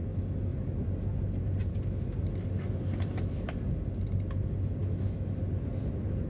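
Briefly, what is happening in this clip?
Steady low hum heard inside an SJ X40 double-deck electric train standing at a platform: its ventilation and onboard electrical equipment running, with a fainter higher tone over the hum and scattered faint clicks.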